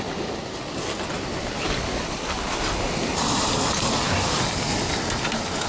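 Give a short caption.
Wind and sea surf on an exposed breakwater, a continuous rushing noise that swells and eases, with gusts buffeting the microphone.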